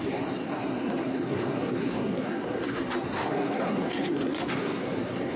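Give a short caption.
Thin plastic puzzle-lamp pieces handled and hooked together by hand, with a few sharp clicks as they snap on.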